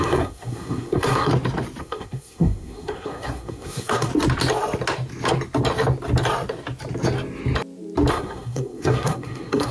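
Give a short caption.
Domestic sewing machine stitching thin merino wool knit.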